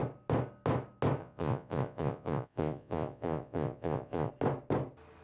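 Hammering: a steady series of about fifteen sharp blows, close to three a second, that stops abruptly near the end.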